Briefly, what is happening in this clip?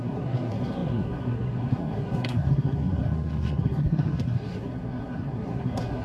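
Street traffic runs steadily throughout.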